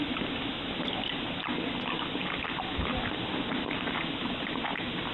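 Close-up mouth sounds of chewing a bite of ohagi, sticky rice coated in sweet red bean paste: soft, wet smacks and clicks at irregular intervals over a steady background hiss.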